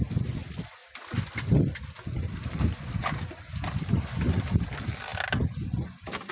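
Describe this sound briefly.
Gusting wind buffeting the microphone in irregular low rumbles, with a few sharp clicks and scrapes from sandals stepping on rock.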